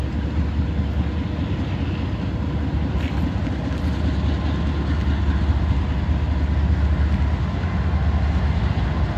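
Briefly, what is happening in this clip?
Diesel locomotive approaching, its low engine rumble growing steadily louder.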